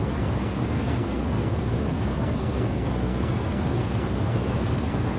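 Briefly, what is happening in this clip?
Steady rushing wind noise on the microphone of the camera mounted on a Slingshot ride capsule.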